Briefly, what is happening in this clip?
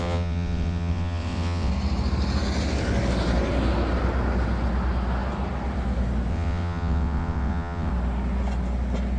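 Wacker Neuson EZ38 mini excavator's 1.6-litre three-cylinder diesel running, rising and falling in load as the hydraulic boom and bucket are worked.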